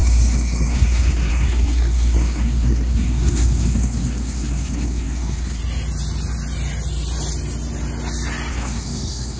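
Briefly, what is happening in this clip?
Steam cleaner running, its nozzle jetting steam with a steady hiss over a low machine hum.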